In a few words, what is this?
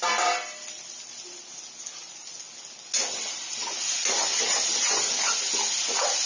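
frying food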